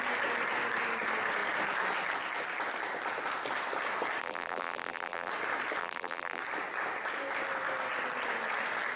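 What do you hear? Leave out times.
Audience applauding steadily after a solo viola performance, with a few voices heard among the clapping.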